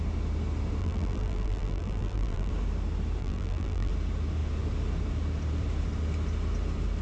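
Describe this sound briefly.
Helicopter in flight or running, its rotor and engine making a loud, steady drone that is heaviest in the deep bass.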